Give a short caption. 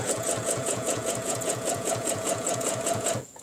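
Domestic sewing machine stitching at a steady speed with a fast, even needle rhythm as fabric is guided along a quilting ruler.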